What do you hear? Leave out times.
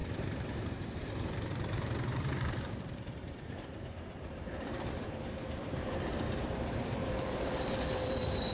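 English Electric Class 20 diesel locomotive working under power.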